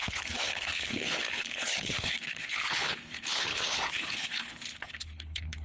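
Plastic cereal bag crinkling and dry cinnamon cereal squares rattling as a gloved hand digs in and scoops out a handful, with a sharp knock about one and a half seconds in.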